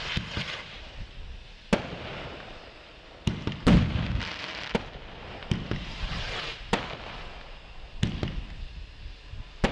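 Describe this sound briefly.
Fireworks display.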